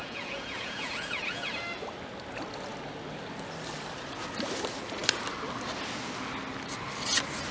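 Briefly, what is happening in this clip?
Wind buffeting the microphone over a steady low rumble of outdoor noise.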